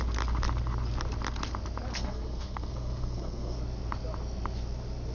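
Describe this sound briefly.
Shop interior ambience.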